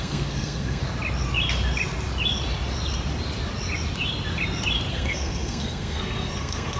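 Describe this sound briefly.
Small birds chirping faintly and on and off over a steady low outdoor background noise.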